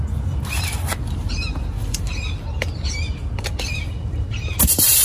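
Birds chirping, with small handling clicks. About four and a half seconds in, a loud hissing burst of about half a second as a hand-held wire-wheel tool is run briefly.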